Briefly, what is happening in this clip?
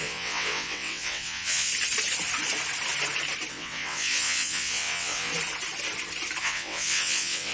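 Water splashing and sloshing in a plastic drum of catfish as a small pail and a hand are dipped in and worked through the water.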